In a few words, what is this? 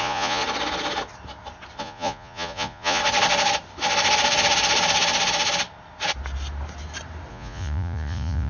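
rasp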